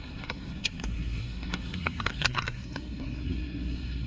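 Wind rumbling on the microphone, with scattered sharp clicks and ticks from a rod and baitcasting reel being handled.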